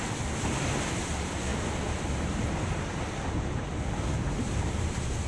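Steady rush of heavy rain and water spray from a Scania coach's tyres driving through floodwater, heard from inside the cab, with a low rumble underneath.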